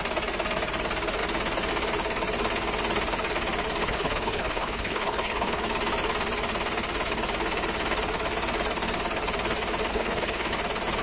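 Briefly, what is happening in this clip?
Mitsubishi Ragasa truck's diesel engine idling steadily with the engine bay open.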